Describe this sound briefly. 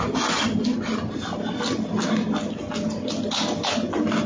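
Close-up mouth sounds of a man eating a mouthful of masala instant noodles: chewing, with many short wet smacks and clicks, over a low steady hum.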